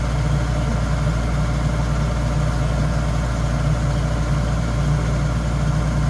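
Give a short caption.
Kubota rice combine harvester's diesel engine running steadily while parked, driving the unloading auger that pours grain into sacks.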